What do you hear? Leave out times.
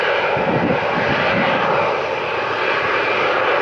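Boeing 737-800's CFM56-7B turbofan engines running at low power as the jet rolls toward the listener: a steady jet whine with several held tones and a deeper rumble that swells at times.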